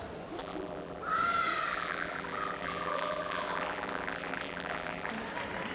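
Voices calling out in a large sports hall, loud and echoing, starting about a second in over the hall's steady background murmur.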